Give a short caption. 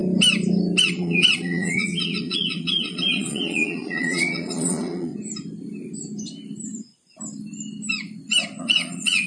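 Horsfield's babbler (pelanduk semak) calls.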